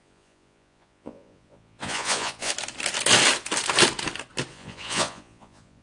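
Foil blind-bag packet being crinkled and torn open by hand: a dense crackle lasting about three seconds, preceded by a single light tap.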